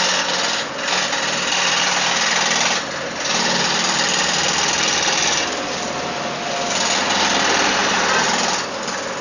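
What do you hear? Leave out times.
Bench-mounted jigsaw with a long wooden overarm, its blade running rapidly up and down as it cuts a pattern through a wooden board: a fast, steady chatter.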